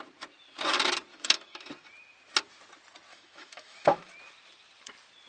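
Engine cover of a Kohler Magnum 17 mower engine being worked loose and lifted off by hand. A short scraping rustle comes about a second in, then a few light clicks, and a sharp knock about four seconds in.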